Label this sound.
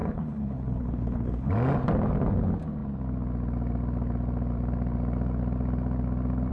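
car engine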